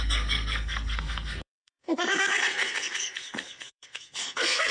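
High-pitched, rapid giggling laughter that cuts off suddenly about one and a half seconds in, drops to dead silence for half a second, then starts again with a second run of shrill giggles rising and falling in pitch.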